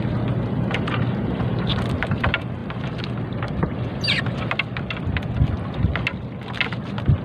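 Wet nylon trammel net being hauled by hand into a wooden boat: water drips and patters off the mesh with many small crackles and splashes. A low steady hum runs underneath, and a brief high squeak comes about four seconds in.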